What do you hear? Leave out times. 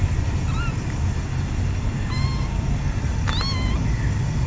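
Newborn kittens mewing: about five short, thin, high-pitched mews.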